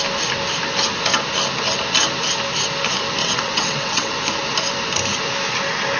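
F-theta field lens being unscrewed by hand from a fiber laser marker's scan head: a run of regular scraping ticks, about four a second, from the threads and the fingers on the metal barrel. The ticks stop as the lens comes free, over a steady faint hum.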